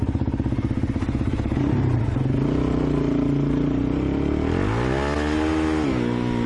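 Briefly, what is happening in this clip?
Motorcycle engine running at low speed on a rough dirt road.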